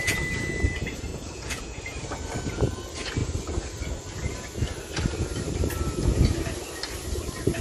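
Outdoor ambience with wind rumbling on the microphone and scattered small clicks and taps, plus a short, steady high beep near the start.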